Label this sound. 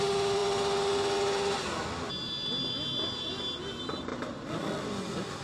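motorcycle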